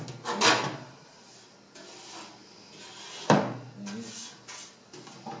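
A paintbrush brushing soot off the underside of a wood stove's metal top plate, in short rubbing strokes, with a louder rasp about half a second in. A sharp knock near three and a half seconds in as the plate is shifted on the stove.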